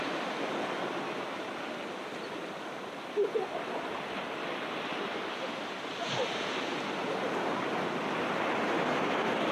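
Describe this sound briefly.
Ocean surf breaking and washing up the shore in long swells.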